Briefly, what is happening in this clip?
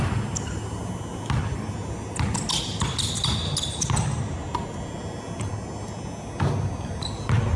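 Basketball dribbled on a hardwood gym floor, with irregular bounces in bunches, and sneakers squeaking briefly on the floor as the player cuts.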